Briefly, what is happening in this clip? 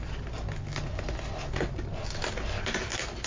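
Box packaging being opened and handled by hand.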